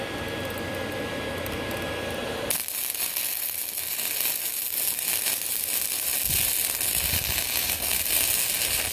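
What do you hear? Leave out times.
Stick-welding arc crackling and sizzling as a bead is run over a crack in a cast iron engine block.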